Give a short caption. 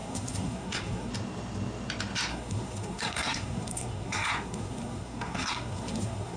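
Irregular light metallic clicks and taps of small steel bolts being set into the bolt holes of a small-engine crankcase cover, over a faint steady hum.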